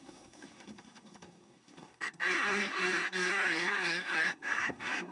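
Loud series of mallard-style hen quacks, about a half-dozen in a row starting some two seconds in, then a few shorter ones near the end.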